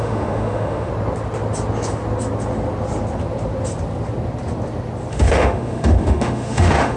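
Low steady hum of room tone, then near the end four heavy thumps about two-thirds of a second apart: footsteps on a wooden plank floor.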